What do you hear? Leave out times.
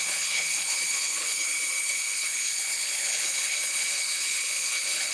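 Electric motor and drivetrain of a Walkera 4F200LM RC helicopter, a scale Lama, giving a steady high whine as it hovers.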